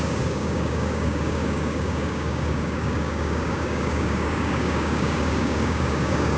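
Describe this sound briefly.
Breaking surf as a steady roar on the beach, under a constant low engine hum.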